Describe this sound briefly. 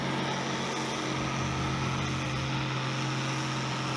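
Allis-Chalmers D-19 Diesel tractor's turbocharged six-cylinder diesel engine running hard under load while pulling a weight-transfer sled.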